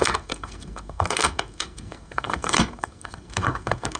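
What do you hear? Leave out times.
Sticky slime and gel pieces peeled off and pressed against plastic sheets and cups.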